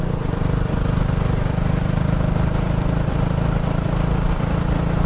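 Yamaha R15 V3 motorcycle's single-cylinder engine running at a steady cruise, its pitch and loudness holding even.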